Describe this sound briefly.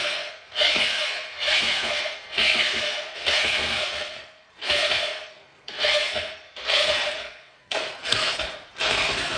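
Corded electric drill boring knob holes through a cabinet door: three long runs of the motor early on.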